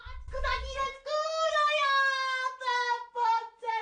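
A high-pitched voice singing, with one long drawn-out note followed by a run of short sung syllables. A low rumble comes at the start, before the singing begins.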